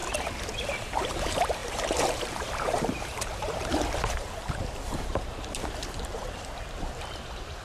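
Shallow creek current flowing and gurgling around the wading angler, with a few sharp clicks from the spinning reel during a cast and retrieve.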